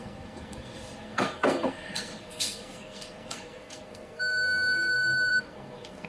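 Multimeter continuity buzzer giving one steady high beep for a little over a second as the probe touches the logic board: the sign of a line still shorted to ground. A few light clicks of the probe tip on the board come before it.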